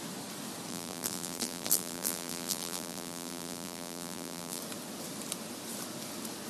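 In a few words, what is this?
clicks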